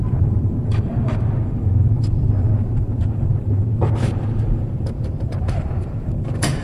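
Steady low rumble in the background, with scattered light clicks and taps as a blue wire is handled and fitted into the terminal of a plastic power socket.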